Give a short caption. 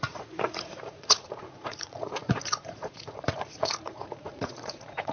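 A person eating close to the microphone: chewing and crunching with wet mouth clicks and smacks.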